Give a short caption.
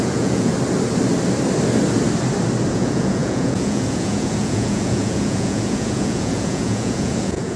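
Steady rushing wind noise on an open ship's deck, shifting slightly in tone a few times.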